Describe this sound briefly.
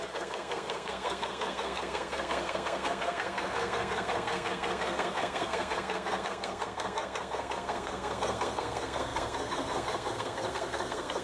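A pressure washer's belt-driven reciprocating plunger pump and its electric motor running steadily, with a rapid, even mechanical beat from the pump stroke.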